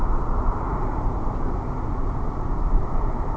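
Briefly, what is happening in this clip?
Jet airliner on final approach to land, its engines a steady, broad rumble and rush.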